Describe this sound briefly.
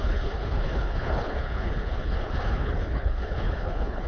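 Car driving on a road.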